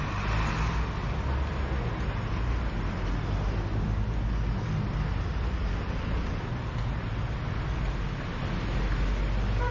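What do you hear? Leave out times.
Steady city street traffic noise: engines and tyres of passing cars and jeepneys.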